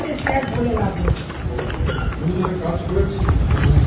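A yellow Labrador eating soft mango chunks from a stainless steel bowl: wet chewing and licking, with irregular clicks and knocks of its muzzle against the steel bowl, under quiet voices.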